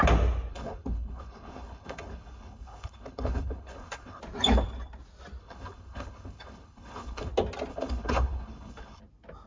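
Irregular knocks and clunks of a Jeep Cherokee XJ's dash carrier being worked into place by hand, with a brief squeak about four and a half seconds in.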